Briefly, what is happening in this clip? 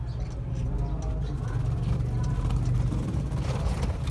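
Budgerigars chirping faintly over a low steady rumble.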